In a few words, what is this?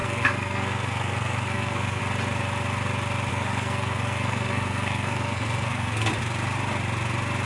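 small engine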